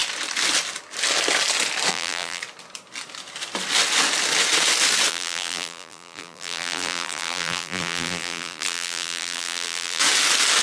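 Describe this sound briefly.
Plastic mailer bag and thin plastic wrapping crinkling and rustling loudly as the package is cut open with scissors and its contents pulled out of their bags.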